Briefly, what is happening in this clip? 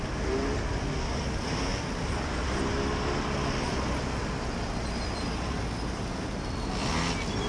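Street go-kart's small engine running, its pitch rising and falling repeatedly as the kart speeds up and slows, under a heavy low rumble of wind on the microphone of the camera mounted on the moving kart.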